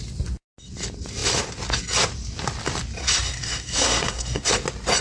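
A metal digging blade scraping and crunching into dry, crusty soil in a series of irregular strokes, to dig out termite mushrooms.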